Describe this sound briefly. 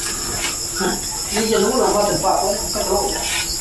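Steady high-pitched insect chorus of crickets, with faint, brief vocal sounds now and then underneath.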